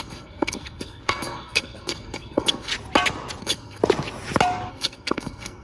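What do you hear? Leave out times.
Tennis balls struck with rackets in a fast volley exchange.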